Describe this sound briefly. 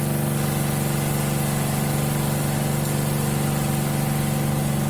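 Simplicity Regent lawn tractor's swapped-in 12 hp Craftsman engine running at a steady speed.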